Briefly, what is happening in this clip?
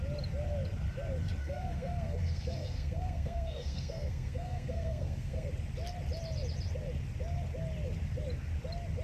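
A dove cooing softly.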